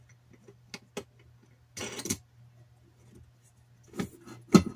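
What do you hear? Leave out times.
Sparse light clicks, taps and scrapes as hands fit and tighten the glass dome and finial of an RV ceiling light fixture, with a few louder scraping knocks along the way.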